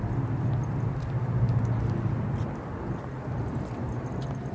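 Steady outdoor background noise with a low hum, and a short high-pitched chirp that repeats about twice a second.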